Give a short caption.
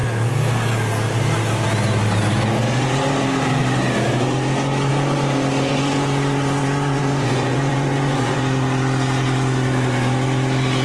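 Built Cummins diesel in a Dodge Ram on tractor tires working hard in deep mud, held at steady high revs.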